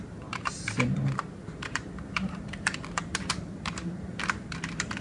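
Computer keyboard being typed on: irregular runs of key clicks as a terminal command is entered, with a short low sound about a second in.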